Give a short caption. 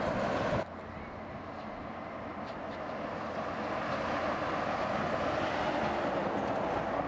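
Heavy diesel trucks driving past one after another, engine and tyre noise rising and falling as each goes by, with horn toots.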